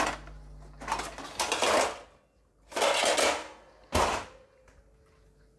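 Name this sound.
pots and pans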